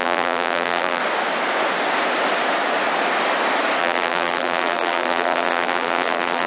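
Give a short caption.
Ocean surf heard as a steady wash of noise, with no separate wave breaks, only slight slow swells in loudness.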